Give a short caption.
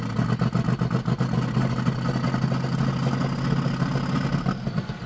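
Twin-turbo 5.3 L V8 Silverado pulling under way, heard from inside the cab.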